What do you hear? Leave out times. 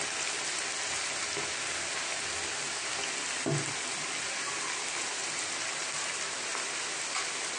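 Batter-coated cauliflower pieces deep-frying in hot oil in a pan, a steady sizzle.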